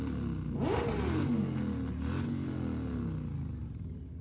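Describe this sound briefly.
Several motorcycle engines running together.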